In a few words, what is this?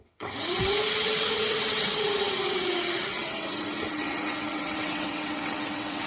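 paint sprayer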